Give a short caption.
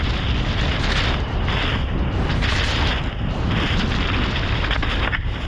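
Mountain bike descending a muddy, rooty forest trail.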